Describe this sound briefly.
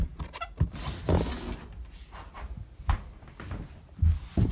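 Handling noise from a handheld recording: irregular knocks and thunks mixed with rustling.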